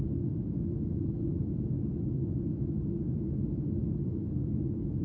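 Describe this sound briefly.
Steady cabin noise of a Boeing 737-700 in descent: a low rumble of airflow and its CFM56-7B engines, heard from a window seat over the wing.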